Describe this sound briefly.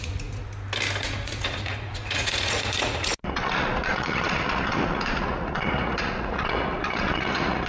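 Many glass marbles rolling and clattering along a wooden marble run track and around a plywood spiral, a dense rattle of marbles clicking against wood and against each other.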